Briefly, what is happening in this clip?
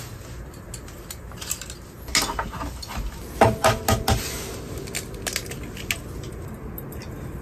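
Chopsticks beating an egg mixture in a stainless steel bowl: a fast clatter of clinks against the metal in two spells.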